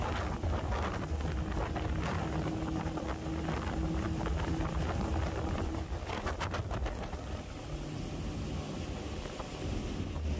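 Motorboat running under way on the river, a steady motor drone mixed with loud wind buffeting the microphone.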